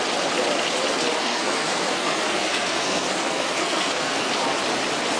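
Heavy monsoon downpour, a steady dense hiss of rain pouring onto a paved street and a canvas awning overhead.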